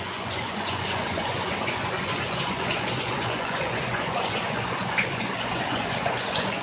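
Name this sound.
rain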